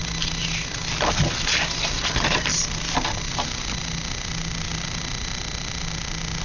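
Paper and sticker sheets being handled and shuffled over a planner: scattered short rustles and a few sharp clicks. A steady low hum runs underneath.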